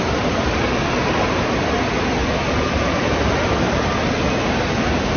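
Steady, even rushing noise of running water in an indoor water park, with no distinct events.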